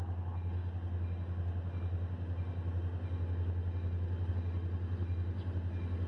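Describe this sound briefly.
US&S teardrop railroad crossing bell ringing steadily at the active crossing. An approaching train's horn cuts in with three blasts.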